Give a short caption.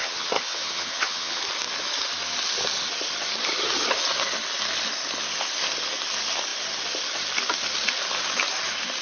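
Spicy marinated pork bulgogi sizzling steadily on a hot grill, with scattered small pops and clicks.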